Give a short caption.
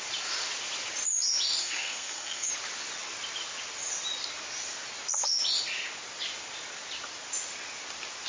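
Outdoor background hiss with birds chirping and short clicks and smacks of a man eating roasted duck by hand.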